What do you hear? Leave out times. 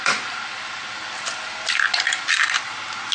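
Eggs knocked against a hard edge and cracked open into a plastic jug.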